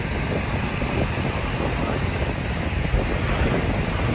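A freight train of covered hopper cars rolling past with a steady rumble, mixed with wind buffeting the microphone.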